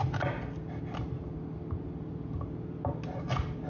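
A santoku knife slicing a red bell pepper on an end-grain wooden cutting board: a few irregular knife taps on the board, the loudest about half a second in, then two more near the end.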